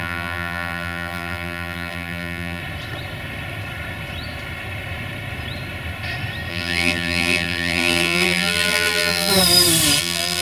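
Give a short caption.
Steady drone of an approaching 060-DA (LDE2100) Sulzer-engined diesel-electric locomotive hauling a freight train.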